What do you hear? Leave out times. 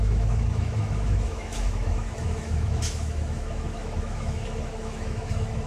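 Inside a moving bus: the engine and road noise keep up a steady low rumble with a constant hum, broken by a few sharp clicks or rattles.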